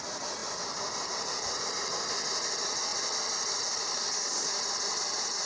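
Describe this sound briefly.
Spirit-box radio ("noise box") static.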